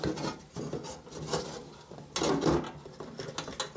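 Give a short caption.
Metal clinks, knocks and scraping as a replacement NuTone bathroom exhaust fan power unit is worked up into its sheet-metal housing in the ceiling. The knocks come irregularly, some louder than others.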